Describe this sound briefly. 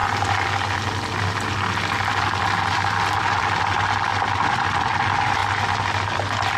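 Batter-coated shrimp deep-frying in hot oil in a wok: a steady, dense crackling sizzle.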